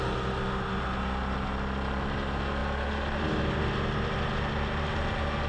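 Motorcycle engine running steadily on the open road, with wind and road noise; the engine note changes about three seconds in.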